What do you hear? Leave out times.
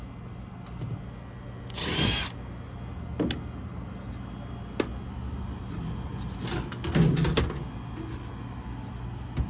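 Sheet-metal access panel on a rooftop package heat pump being opened.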